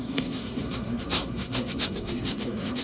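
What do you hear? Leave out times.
Dry breadcrumbs being shaken out of their container onto ricotta in a bowl: a light, scratchy rustle made of many small ticks, over a steady low hum.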